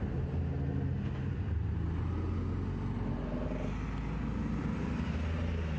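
Modified cars driving slowly past, their engines running with a low, steady drone.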